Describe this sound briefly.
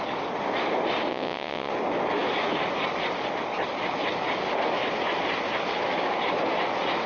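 Bakery production-line machinery, conveyors carrying loaves of bread, running with a steady, rapid mechanical clatter that swells a little now and then.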